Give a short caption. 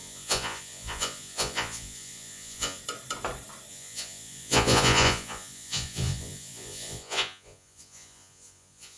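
A silicone spatula stirs rice and vermicelli in an enamelled pot of boiling water, with light clicks and knocks against the pot.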